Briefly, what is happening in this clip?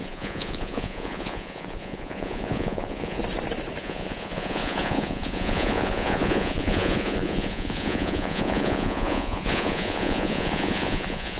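Mountain bike rolling fast down a dirt forest trail: tyre noise with the chain and frame rattling and knocking over rough ground.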